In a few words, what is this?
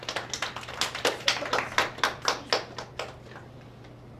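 applause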